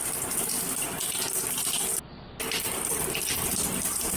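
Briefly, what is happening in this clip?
Tap water running steadily and splashing during a pet parakeet's bath in its metal cage.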